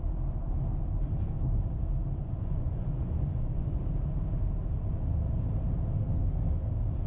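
Steady low rumble of a vehicle driving on a paved road, heard from inside the cabin: engine and tyre noise with no change in speed.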